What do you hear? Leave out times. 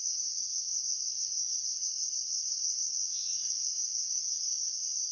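Steady, high-pitched chorus of insects shrilling without a break.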